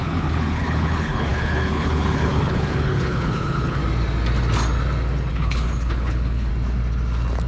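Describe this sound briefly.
Farm tractor engine running steadily.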